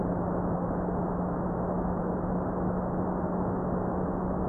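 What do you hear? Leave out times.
Thuraya 2 satellite's C-band beacon carrier, demodulated in upper sideband by a software-defined radio: one low steady tone set in receiver hiss, slowly rising in pitch as the carrier drifts.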